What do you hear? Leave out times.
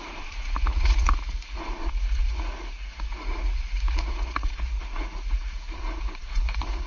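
Santa Cruz Nomad mountain bike descending a rough dirt trail at speed: wind rumbles on the microphone while the bike rattles and knocks over the bumps.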